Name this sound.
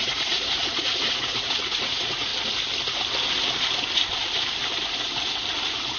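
pouring water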